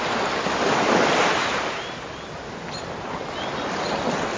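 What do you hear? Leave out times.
Background track of gentle surf.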